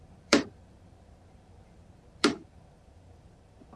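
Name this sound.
radio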